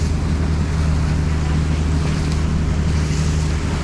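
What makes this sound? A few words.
boat engine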